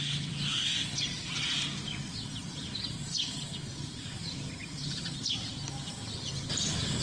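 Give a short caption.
Birds calling and chirping.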